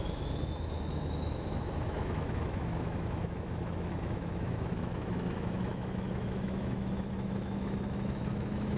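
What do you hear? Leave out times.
British Rail Class 40 diesel locomotive's English Electric 16-cylinder turbocharged engine working under power as it pulls away, with a deep engine note beneath the turbocharger whistle.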